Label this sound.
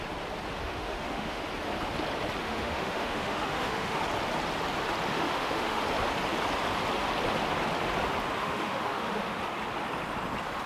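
stream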